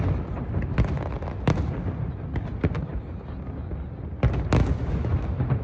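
Aerial firework shells bursting one after another: about a dozen sharp bangs at uneven intervals, several close together about two-thirds of the way through, over a continuous low rumble from the display.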